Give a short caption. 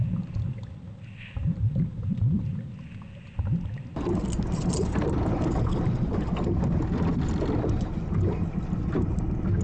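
Muffled underwater water noise heard through a sealed action-camera housing: low, irregular sloshing and rumbling.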